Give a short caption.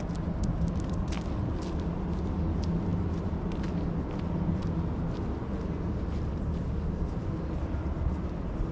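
Downtown street ambience: a steady low rumble of vehicle engines.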